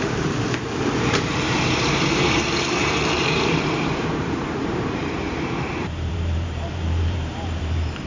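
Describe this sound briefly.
Heavy three-axle diesel flatbed truck driving through a bend and passing close by, its engine running under load and growing louder as it goes past.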